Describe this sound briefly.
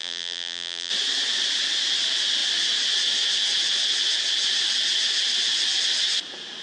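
Steady, high-pitched insect chorus, a dense fine trill.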